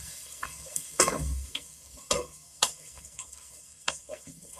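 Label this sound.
cooking sizzle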